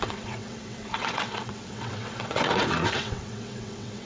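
Containers being shifted on a wooden kitchen cabinet shelf while a French press is reached for: scattered light knocks and clicks, with the loudest clatter about two and a half seconds in.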